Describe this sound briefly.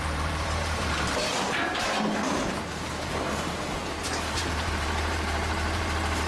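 Heil front-loading garbage truck running with a steady low engine hum while its hydraulic forks lift a dumpster over the cab, empty it and lower it back down. Metal clanks and knocks from the bin and arms come throughout, with a couple of bursts of hiss.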